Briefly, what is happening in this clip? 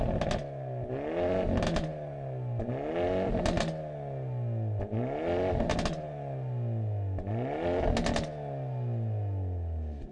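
Hyundai Elantra N's 2.0-litre turbocharged four-cylinder, through its factory exhaust in N mode, revved repeatedly while standing: about eight quick climbs in revs, each dropping away more slowly, with bursts of sharp cracks from the exhaust near the top of most revs.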